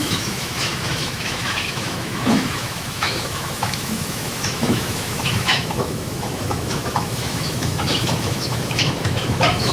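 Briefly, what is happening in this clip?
A recorded 911 phone call played back over courtroom speakers.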